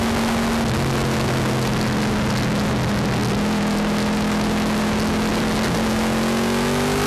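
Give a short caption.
2009 Yamaha R1's crossplane inline-four engine and exhaust under way at road speed, its note holding, slowly rising and dropping back several times as the throttle and gears change, over a steady rush of wind.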